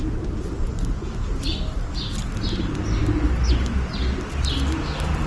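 House sparrows chirping in short repeated notes, about two or three a second from about a second in, with pigeons cooing low underneath.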